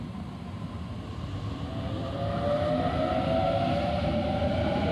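Sydney Trains Waratah (A set) electric train pulling away from the platform over a steady rumble of wheels on rail. About two seconds in, the traction motors start a whine that rises in pitch and grows louder as the train accelerates.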